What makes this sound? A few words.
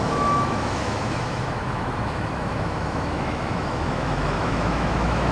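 truck engine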